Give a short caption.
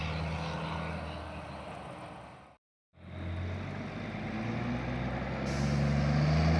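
Volvo FH12 460's straight-piped 12-litre inline-six diesel pulling away and accelerating hard through the gears, the open exhaust loud and deep.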